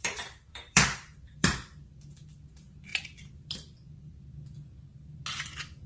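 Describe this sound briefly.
Eggs being cracked into a mixing bowl: a series of sharp taps, clicks and eggshell crunches as shells are knocked and pulled apart.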